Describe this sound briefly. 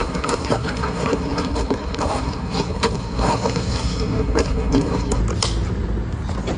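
Handling sounds from fastening the BLUE3 Nemo hookah-dive motor unit into its inflatable float: a few sharp plastic clicks.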